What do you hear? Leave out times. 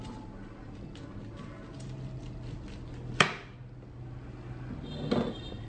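Kitchen knife cutting through a peeled pineapple onto a plastic cutting board: faint small knocks and cutting sounds.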